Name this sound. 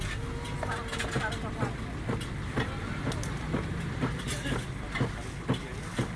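knocking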